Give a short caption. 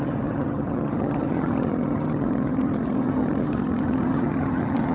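Motorcycle engine running while riding, with road noise.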